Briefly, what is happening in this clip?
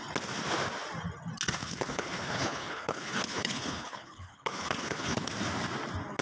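Aerial fireworks going off in rapid succession: a near-continuous barrage of bangs and crackle.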